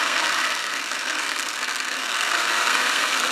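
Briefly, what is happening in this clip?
Ocean drum tilted slowly back and forth, its beads rolling across the drumhead in a soft, wave-like hiss.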